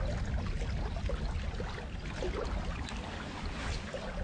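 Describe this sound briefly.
Wind on the microphone, a steady low rush, with small waves lapping at a rocky shoreline.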